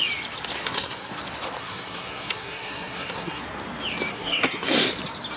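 Outdoor yard sounds with light footsteps on dirt and gravel, and a bird giving a short falling two-note call twice, near the start and again about four seconds in. A brief loud rush of noise comes about four and a half seconds in.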